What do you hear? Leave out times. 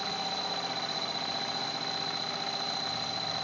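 Electric drill motor running at a steady speed while boring holes through metal, with a constant high whine.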